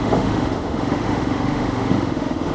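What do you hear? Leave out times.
Hero XPulse 200's single-cylinder engine running as the motorcycle rides over rough, stony ground.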